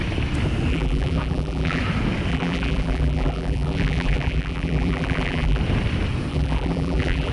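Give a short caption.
Wind rushing over the microphone of a camera riding on a moving mountain bike, with the rumble of tyres rolling over a dirt singletrack trail.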